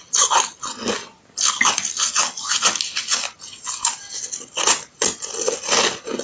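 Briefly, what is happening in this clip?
Chewing a mouthful of ice frozen from packed shavings with no water added.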